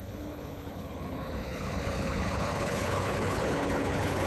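A 4x4 off-road vehicle's engine running with a dense rumble that grows steadily louder throughout.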